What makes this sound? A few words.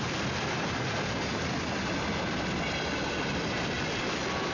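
freight train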